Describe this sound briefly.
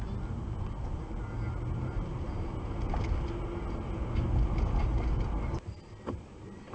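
Car interior noise picked up by a dashcam.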